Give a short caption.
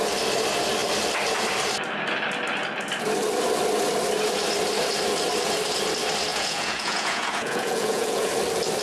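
Many glass marbles rolling and clattering down wooden marble-run tracks and through corrugated plastic pop tubes.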